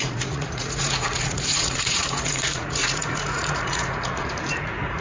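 Crinkling and rustling of handled packaging with a few sharp clicks, busiest from about one and a half to three seconds in, over a steady low hum.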